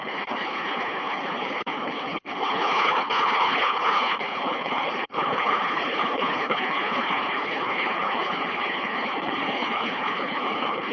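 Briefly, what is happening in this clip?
A steady rushing noise with no clear pitch or rhythm.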